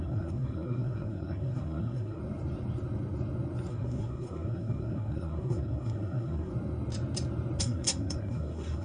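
A steady low rumble, with a few sharp clicks about seven to eight seconds in as a pencil tip picks at a sand casting mold.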